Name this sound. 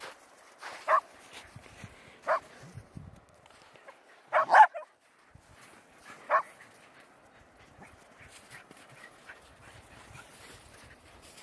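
dog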